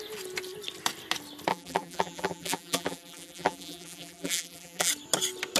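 A fork stirring a wet chopped roasted-vegetable salad in a large shallow metal tray, clinking and scraping against the metal again and again at an uneven pace.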